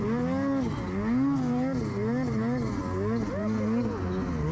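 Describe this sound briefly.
Turbocharged 850 cc two-stroke snowmobile engine revving up.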